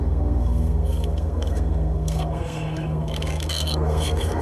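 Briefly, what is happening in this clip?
Light clicks and scrapes of fingers handling a small plastic model part, over a steady low hum.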